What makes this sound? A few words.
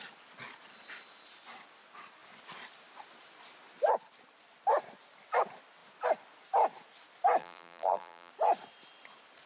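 dog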